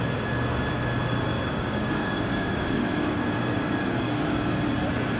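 Self-propelled heavy-load transporter running: a steady mechanical drive hum with several high, steady whines, and a lower whine joining about two and a half seconds in.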